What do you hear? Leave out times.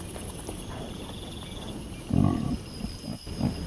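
Wild boar with piglets giving a few short low grunts while they forage, over a steady high chirring of night insects.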